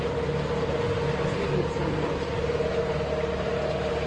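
Motorboat engine running steadily at constant speed, a continuous drone with a steady tone that holds one pitch.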